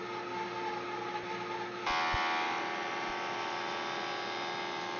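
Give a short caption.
Woodworking machines running with a steady whine: a bandsaw.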